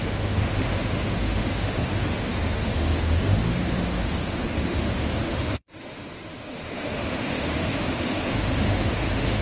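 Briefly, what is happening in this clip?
Heavy rain pouring steadily onto a flooded street, with a low engine hum from vehicles driving through the water.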